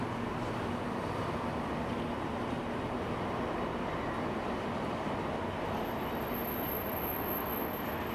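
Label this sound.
freight train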